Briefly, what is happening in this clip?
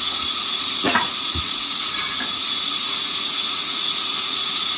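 Steady hiss and hum of band sawmill machinery running between cuts, with a few dull knocks as a log is handled onto the carriage.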